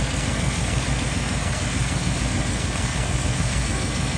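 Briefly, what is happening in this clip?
Ford Bronco's V8 idling steadily at about 1,000 rpm.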